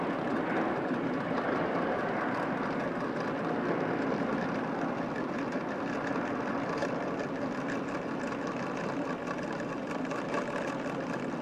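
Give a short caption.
Jet noise from an Airbus A321neo's Pratt & Whitney PW1100G geared turbofans on its takeoff, with a whining tone over the rush.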